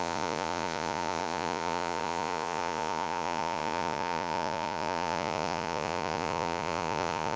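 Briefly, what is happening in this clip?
Puffed corn snack production machinery running steadily: a loud, even motor noise with a steady hum and a whine above it.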